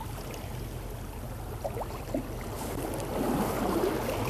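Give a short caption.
Seawater washing and lapping against a stone seawall.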